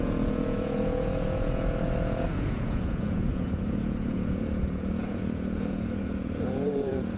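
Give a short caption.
Honda CBR 250 sport bike engine pulling at road speed under a heavy rush of wind.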